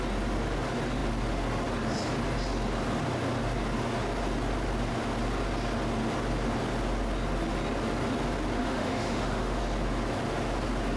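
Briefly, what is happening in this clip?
DB Cargo Class 60 diesel locomotive with its eight-cylinder Mirrlees engine running with a steady low drone as it hauls a train of covered steel wagons, over the rumble of wheels on rail. A few faint, brief high squeaks come and go.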